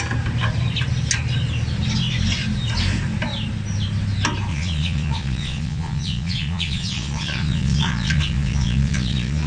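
Chickens clucking and small birds chirping over a steady low hum, with a few sharp metallic clicks of a wrench on a bolt.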